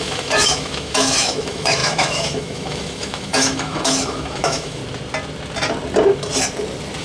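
Spatula scraping and stirring dried Bombay duck (bombil) and onions around a kadhai in irregular strokes, over a low sizzle of them frying in oil.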